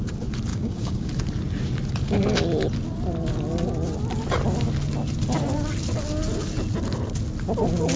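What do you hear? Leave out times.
Hens clucking as they forage and peck at food on the ground.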